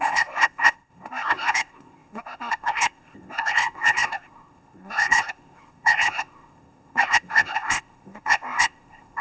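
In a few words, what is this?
snow goose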